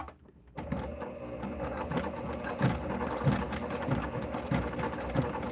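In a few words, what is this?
sewing machine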